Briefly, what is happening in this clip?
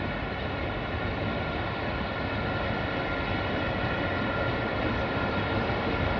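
CFR class 060-EA1 electric locomotive hauling a passenger train in at low speed, its steady electric whine and the rumble of the train growing louder as it draws near and passes close by.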